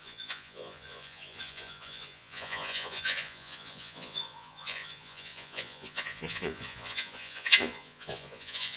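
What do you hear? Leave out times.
Yorkshire terrier eating dry kibble from a plastic slow-feeder bowl: irregular clicks and rattles of kibble and bowl throughout.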